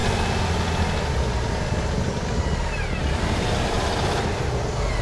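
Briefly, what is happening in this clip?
Off-road SUV engines running and revving under load while a car stuck in deep snow is pulled out on a tow strap.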